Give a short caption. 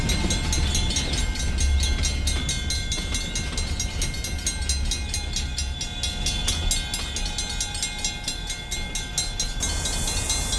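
Level-crossing bell ringing rapidly and steadily over the low rumble and clatter of KiwiRail container wagons rolling across the crossing; the ringing continues after the wagons have cleared.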